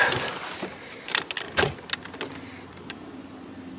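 Handling noise: a few light clicks and taps as a hand moves on a boat fish finder unit and its mount, with a faint low hum underneath in the second half.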